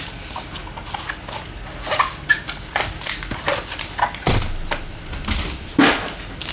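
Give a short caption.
Trading-card packaging being opened and handled: wrapper crinkling and tearing in short scattered rustles.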